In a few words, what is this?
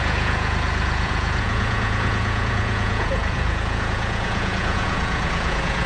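tractor engine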